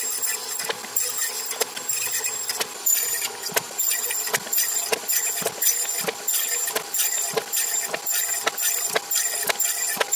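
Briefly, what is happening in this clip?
Ridgid table saw running with the dust collector on, ripping quarter-inch plywood underlayment into strips: a steady high whine with noise.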